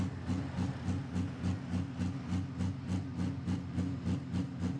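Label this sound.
tractor engine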